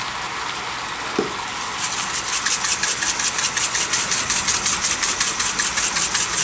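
Seasoning shaker shaken rapidly over a wok of stir-fried noodles, its contents rattling about six times a second from about one and a half seconds in. Underneath is a steady faint sizzle from the wok, with a single sharp click shortly before the shaking starts.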